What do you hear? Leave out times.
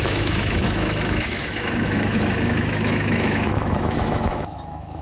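Solis 26 compact tractor's diesel engine running steadily while the tractor pushes snow with its front blade.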